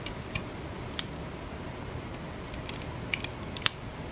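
Scattered small clicks and taps of a 1911 high-capacity pistol magazine and its +2 base pad being handled as the magazine spring is pressed down and the base pad worked on. The sharpest clicks come about a second in and near the end, over a steady faint hiss.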